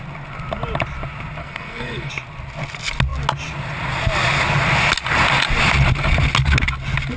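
Wind rushing past a skydiver in the air, growing louder over the second half, with several sharp clicks through it.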